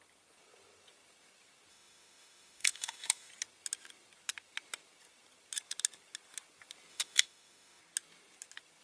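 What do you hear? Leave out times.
Small screwdriver scraping and clicking against the rivets and metal body of a diecast toy truck as it is worked loose, with the model knocking lightly in the hands. Irregular sharp clicks and scratches come in clusters, with short quiet gaps.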